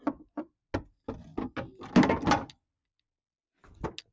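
Hands handling the just-removed upper radiator hose and tools in an engine bay: a run of sharp knocks and clunks, loudest about two seconds in, then a few light ticks near the end.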